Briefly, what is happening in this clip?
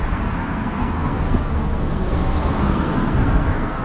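Road traffic.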